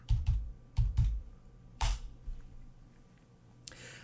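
Computer keyboard keystrokes: a quick run of key clicks in the first second or so, then one louder single keystroke about two seconds in, and a last faint click near the end.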